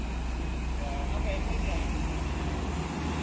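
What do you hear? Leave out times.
Busy road traffic, with buses and trucks driving past.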